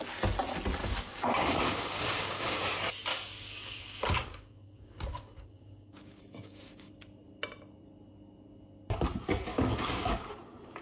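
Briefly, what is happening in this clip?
Cardboard delivery boxes and plastic packaging being handled and unpacked: rustling, scraping and sharp knocks in several busy stretches with quieter gaps between.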